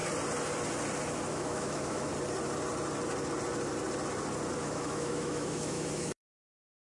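Engine-driven farm machinery running steadily at constant speed: a loud, even hum with a dense rushing noise over it. It cuts off abruptly near the end.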